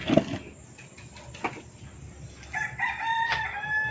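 A rooster crowing, one long held call starting about two and a half seconds in. Two short knocks near the start are louder.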